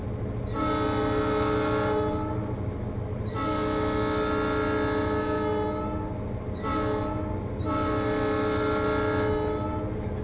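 Diesel-style chord horn from an HO scale model locomotive's sound system, blown long, long, short, long: the grade-crossing signal. A steady low engine rumble runs underneath.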